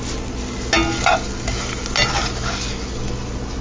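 Bacon fat sizzling in a frying pan, with three sharp clinks of a utensil about one, one and a quarter, and two seconds in.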